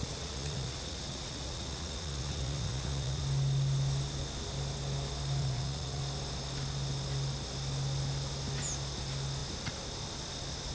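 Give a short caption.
Insects chirring steadily in a high, even drone.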